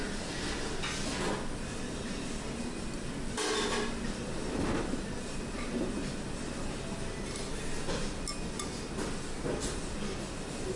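Steady background rumble of a ramen shop, with a few brief clinks of a spoon and chopsticks against a ceramic ramen bowl, the clearest about three and a half seconds in.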